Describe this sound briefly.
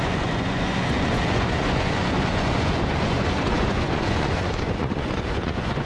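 Motorcycle riding at road speed.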